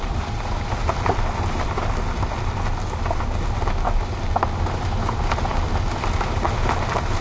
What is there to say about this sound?
car tire on gravel rear cu blyth 21 6 12
Slowly driving on gravel road, mic close to wheels, Blyth, Ontario (2012). Sony M10.